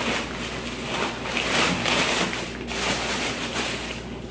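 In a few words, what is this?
plastic bag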